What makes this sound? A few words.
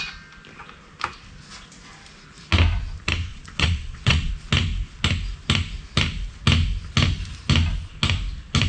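grease gun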